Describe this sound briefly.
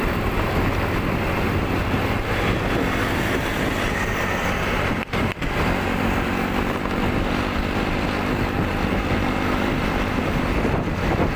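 Motorcycle engine running with steady wind and road noise on the microphone while riding through city traffic.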